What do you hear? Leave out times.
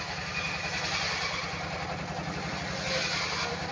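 An old diesel engine drives a large circular saw blade, running steadily while it rips a teak log lengthwise.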